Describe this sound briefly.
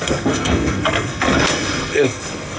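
Several golden retrievers panting and jostling at a door, with scuffling and a few sharp clicks of claws scratching against it.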